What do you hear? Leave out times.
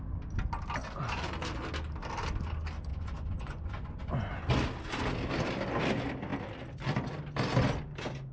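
Steel tie-down chain rattling and clinking as it is handled and hooked onto a backhoe's tie-down point, with links knocking together and against the trailer.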